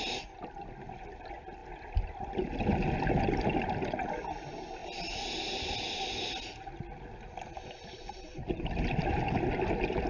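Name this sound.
scuba regulator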